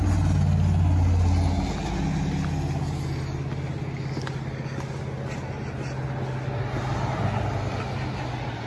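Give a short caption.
Road vehicle passing on the highway.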